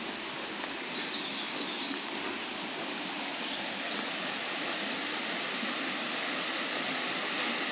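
Steady rushing of a river's running water, with a few faint bird chirps.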